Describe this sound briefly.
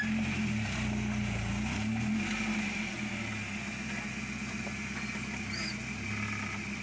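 Lifted first-generation Toyota 4Runner's engine running at low revs while rock-crawling.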